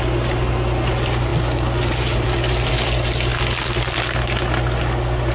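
Plastic bag and thin plastic glove crinkling as udon noodles are handled out of the bag, loudest about three to four seconds in, over a steady low hum.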